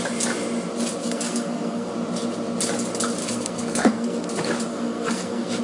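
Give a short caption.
Claws of a small Pomeranian–Chihuahua mix dog clicking and scrabbling on a tiled floor as it spins and darts after a laser dot.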